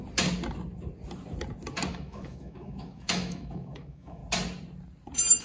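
Socket ratchet with an extension working the nuts on a rear wheel hub of a 1950 International Harvester L-120 truck: four short clicking strokes about a second apart, then a sharp metallic clank with brief ringing near the end, the loudest sound.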